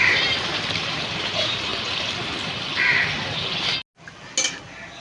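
Watery curry gravy of potatoes and okra simmering in a karahi, a steady bubbling hiss as it comes to the boil. Two short animal calls sound over it, near the start and about two and a half seconds in. The hiss cuts off abruptly about three and a half seconds in, leaving a few faint clicks.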